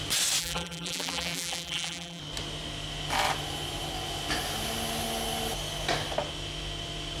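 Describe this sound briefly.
Handheld power screwdriver driving screws into the metal fittings of an aluminium case in a few short bursts, with sharp clicks and knocks of metal parts, over a steady workshop hum with a high whine.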